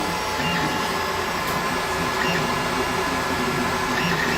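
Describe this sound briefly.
Creality Ender 3D printer running a print: its motors whir in shifting tones as the print head moves, over the steady hum of its fans.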